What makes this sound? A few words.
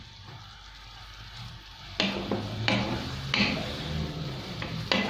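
frying pan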